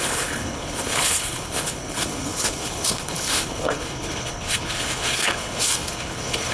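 Footsteps on dry leaves, then light rustling and handling noises as a spark-plug thread chaser is wiped off with a paper towel, with a sharp click about four seconds in and a louder one about a second and a half later.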